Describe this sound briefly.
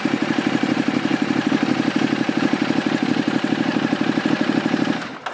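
Ducati Multistrada 1200S's 1198 cc L-twin, fitted with a de-catted Mivv exhaust, catching and being revved several times.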